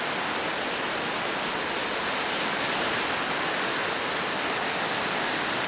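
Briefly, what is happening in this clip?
Steady rush of surf breaking along a sandy beach, an even wash of noise with no distinct waves standing out.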